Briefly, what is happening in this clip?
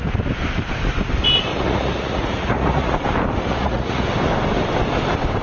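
Wind buffeting the microphone of a camera riding on a moving motor scooter, mixed with the running of scooter engines and tyres on the bridge deck. Steady and loud throughout.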